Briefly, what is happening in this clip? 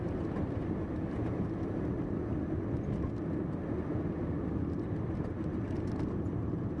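Car driving at a steady speed: a steady low rumble of engine and tyres on asphalt, with a faint steady hum over it.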